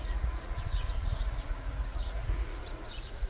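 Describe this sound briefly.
Rural outdoor ambience: small birds giving many short, high chirps over a steady high-pitched insect drone and a low rumble.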